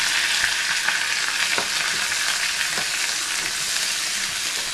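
Sliced onions, curry leaves and garlic sizzling in hot oil in a nonstick kadai, the sizzle slowly dying down, with scattered light taps and scrapes of a wooden spatula stirring them.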